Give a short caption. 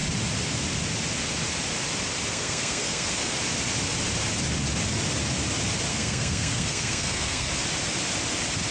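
Thunderstorm outdoors: a steady hiss of rain and wind.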